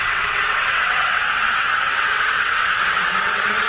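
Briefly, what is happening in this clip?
Sapporo Municipal Subway Tozai Line rubber-tyred train pulling away from the platform.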